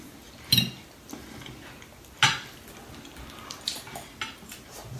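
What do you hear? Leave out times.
Forks and knives clinking and scraping on dinner plates, faint.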